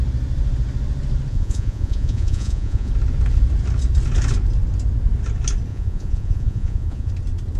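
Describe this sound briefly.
Low, steady rumble of a motorhome's engine and tyres on a wet road, heard from inside the cab. A few faint clicks and rattles come through.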